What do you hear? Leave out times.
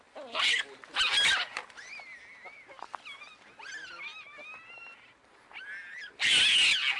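Hamadryas baboons screaming again and again, high-pitched calls that slide down in pitch.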